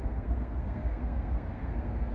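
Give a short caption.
Steady distant city road traffic: a continuous low rumble and hiss.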